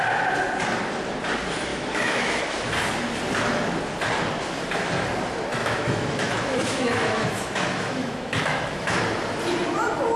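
Inline skate wheels rolling over a hard corridor floor: a steady rolling noise with scattered clicks and knocks from the wheels and skates.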